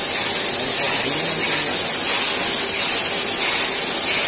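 Steady hiss of steam escaping from a coal-fired steam locomotive standing in steam.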